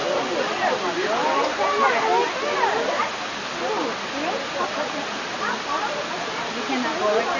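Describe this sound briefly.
Overlapping chatter of several people talking at once, no single voice standing out, over a steady background hiss.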